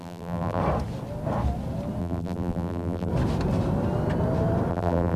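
Nissan Ariya front-wheel-drive electric SUV accelerating hard from a standstill in sport mode: a thin electric whine rising in pitch over road and tyre noise that grows steadily louder.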